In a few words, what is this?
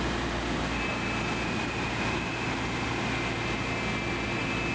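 lock water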